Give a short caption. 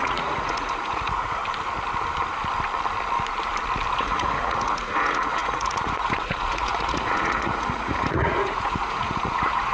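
Water noise.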